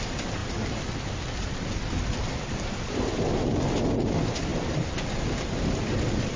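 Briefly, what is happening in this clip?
Steady rain hissing.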